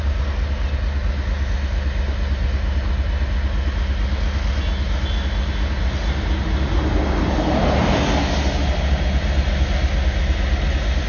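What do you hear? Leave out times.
Class 56 diesel locomotive's Ruston-Paxman V16 engine throbbing steadily as it slowly hauls a heavy loaded aggregate train, growing gradually louder as it draws near.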